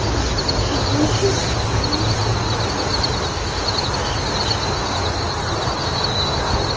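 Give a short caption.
Insects chirping steadily in outdoor ambience.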